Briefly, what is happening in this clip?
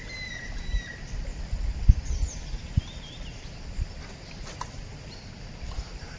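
Wild birds calling.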